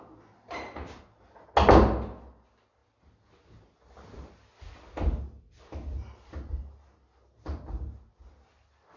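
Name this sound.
door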